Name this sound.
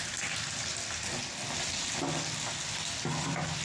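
frying potatoes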